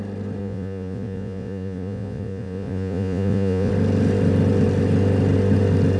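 Motorboat engine running steadily with a low hum, getting louder about two and a half seconds in.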